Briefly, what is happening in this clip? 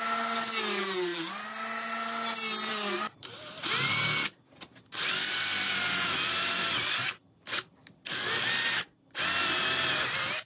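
Angle grinder with a disc cutting into a pine board, its motor pitch dipping each time the disc bites the wood.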